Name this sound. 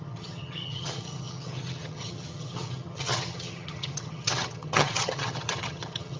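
crinkling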